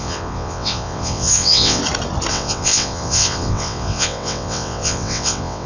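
A flat-cutter hoe (ploskorez) blade scraping and cutting through loose garden soil, faint, with scattered small clicks. A bird chirps a few times about one and a half seconds in.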